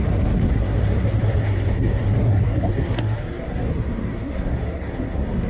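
Boat engine humming low under wind and water wash; the hum fades out about halfway through and the sound grows quieter.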